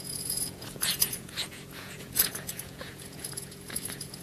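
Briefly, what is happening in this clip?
Steel bolts, washers and nuts clinking lightly against each other and the steel frame as they are fitted by hand.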